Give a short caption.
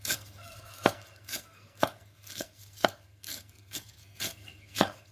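Cleaver slicing lemongrass stalks on a wooden cutting board.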